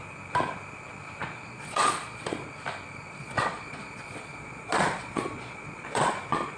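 Badminton rackets striking a shuttlecock back and forth in a rally: a string of sharp smacks about every second or so, the loudest about one and a half and four and a half seconds in.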